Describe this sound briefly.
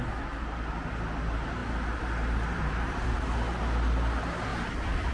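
City street traffic.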